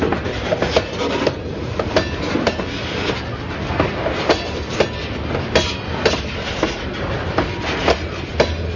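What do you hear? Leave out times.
Freight train of covered hopper cars rolling past close by: a steady rumble of wheels on rail.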